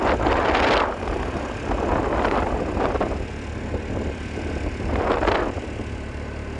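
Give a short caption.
Motorcycle running on the road, heard from the pillion seat: a steady low engine hum under rushing noise.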